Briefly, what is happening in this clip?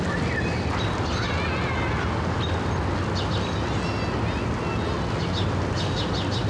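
Small birds chirping: many short, high chirps in quick clusters.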